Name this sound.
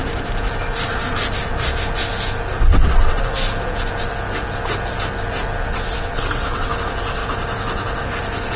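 pencil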